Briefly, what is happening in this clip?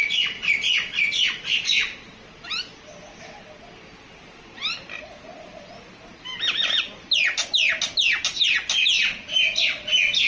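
Common myna calling.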